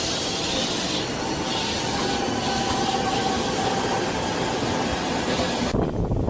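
Electric multiple-unit commuter train passing close by: a steady rush of wheels on rail with a faint high whine. About six seconds in the sound changes to a lower rumble with a few clacks as another train approaches.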